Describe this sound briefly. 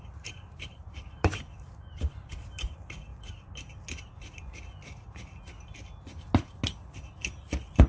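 A flat tool patting and pressing coriander seeds down into compost.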